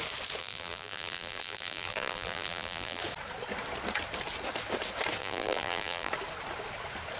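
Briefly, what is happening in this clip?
Water trickling, with scattered light clicks and knocks.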